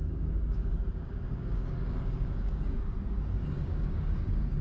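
1997 Pontiac Firebird driving at a steady pace: a steady low engine hum with road noise.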